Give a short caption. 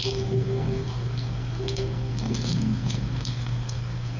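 Slime stretched and squeezed by hand, giving faint, scattered clicks and crackles over a low steady hum.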